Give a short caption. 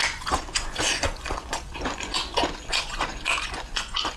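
Close-miked chewing and biting of abalone: a dense, irregular run of small mouth clicks and smacks.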